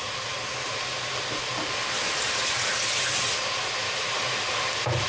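Chopped spinach sizzling and steaming in hot olive oil in a steel saucepan, a steady hiss that grows a little stronger in the middle. A single sharp knock comes about five seconds in.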